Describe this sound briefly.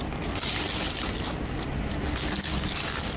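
Paper liners rustling and crinkling in a box of grapes as bunches are handled.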